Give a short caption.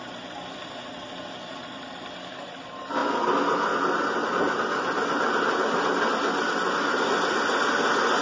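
Metal-cutting band saw running and sawing through aluminum gutter stock.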